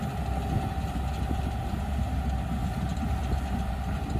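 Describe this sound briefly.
Bulldozer's diesel engine running steadily, with a few sharp clicks.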